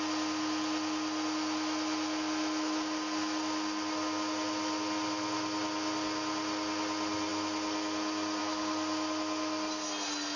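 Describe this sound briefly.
Schwarzbau TS250A table saw (2500 W) running with a steady whine.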